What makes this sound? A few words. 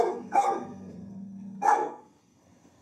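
dog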